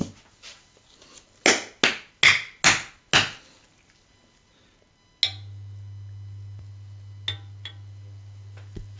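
Plastic squeeze bottle of chocolate sauce sputtering as it is squeezed: a few small clicks, then five sharp pops in quick succession, about two and a half a second, as air spurts out with the sauce. About halfway through comes a single click, and after it a faint low hum.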